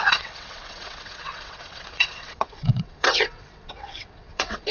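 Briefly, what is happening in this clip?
Metal spatula scraping and knocking against a steel wok while stirring fried garlic and a thick red sauce in hot oil, in a dozen or so sharp strokes.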